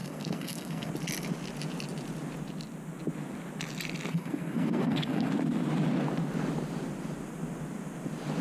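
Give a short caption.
Hands unhooking a lure from a small pike: scattered light clicks and ticks of the lure and hooks.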